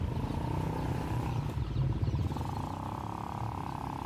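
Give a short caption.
Motorcycle engines running along the road, with a steady mid-pitched hum coming and going.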